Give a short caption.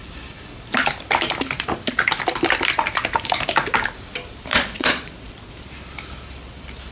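Gloved hands handling a plastic squeeze bottle of pancake batter, shaking it.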